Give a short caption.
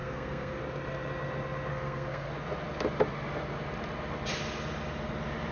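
Crane engine running steadily while the mixer hangs from its hook.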